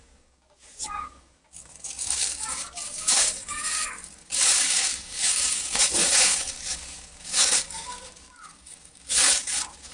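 Repeated bursts of rustling and scuffing noise, with a few faint short squeaks between them.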